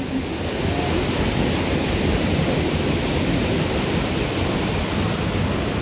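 Steady rushing of a waterfall, an even noise that grows a little louder about half a second in.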